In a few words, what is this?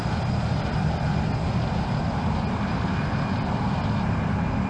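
jet aircraft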